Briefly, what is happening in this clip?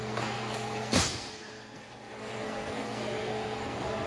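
Inline hockey play in a rink: scattered small clicks and knocks of sticks and skates.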